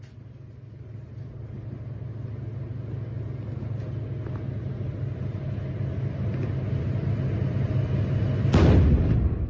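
Tank engine running with a low rumble that slowly grows louder as the tank moves close by, then one very loud tank gun shot about eight seconds in, dying away over about a second.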